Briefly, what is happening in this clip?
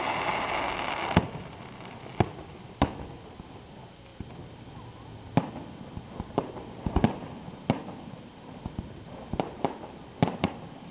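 Aerial fireworks shells bursting in an irregular string of sharp bangs, dozens of them, some in quick clusters.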